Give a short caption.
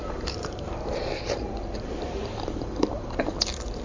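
Close-up eating sounds of a person chewing a mouthful of yam and owo stew, with short mouth clicks at irregular intervals.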